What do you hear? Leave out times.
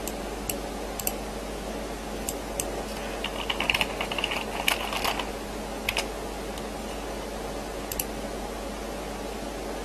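Computer keyboard typing.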